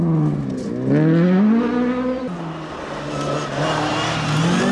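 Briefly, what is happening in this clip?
Rally cars at full effort on a gravel stage, passing one after another. Each engine note climbs and drops sharply through gear changes, braking and acceleration out of the bends, with tyre and gravel noise underneath.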